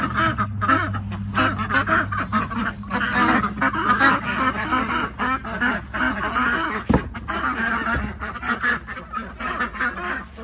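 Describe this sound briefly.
Domestic ducks quacking loudly and almost without a break, a dense chorus of honking calls.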